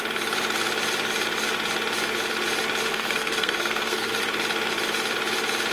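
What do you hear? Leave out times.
Movie projector running: a steady, loud, rapid mechanical clatter from the film-advance mechanism, with a constant motor hum and whine under it.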